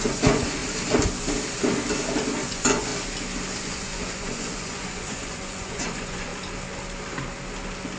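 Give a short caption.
Boiled potato chunks frying in oil in a metal kadai, sizzling steadily.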